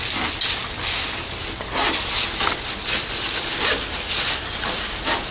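A clear plastic bag crinkling and rustling as it is tucked into a wheelchair backrest's fabric cover while the cover's zipper is pulled partly closed. It is an irregular soft crackling, with one sharp click about half a second in.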